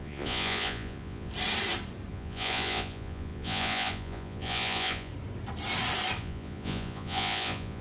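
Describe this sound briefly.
Stainless-steel AC fin comb drawn again and again down through the fins of an air-conditioner condenser coil, straightening and cleaning them.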